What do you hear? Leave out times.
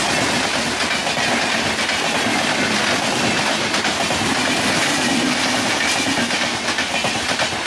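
Coaches of a passenger train (the East Coast Express) passing close at speed, wheels clattering rapidly over the rail joints.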